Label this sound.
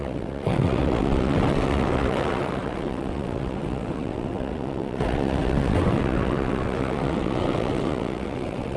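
ocean waves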